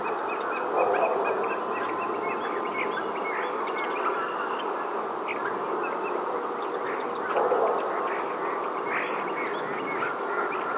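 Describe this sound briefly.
Ospreys calling: a handful of short, high, downward-sliding whistled chirps, scattered through, over a steady buzzing hiss.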